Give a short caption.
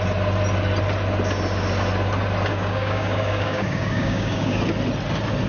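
Komatsu GD405A motor grader's diesel engine running steadily as the grader cuts its blade through a dirt road. It is a continuous low drone.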